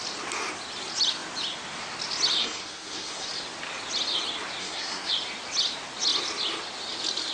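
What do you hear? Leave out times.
Swallows chirping.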